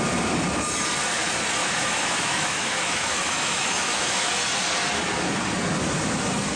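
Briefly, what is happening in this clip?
MEBOR HTZ 1200 horizontal band sawmill running with a steady whine.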